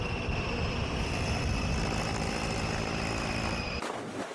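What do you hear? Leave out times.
A tractor engine running.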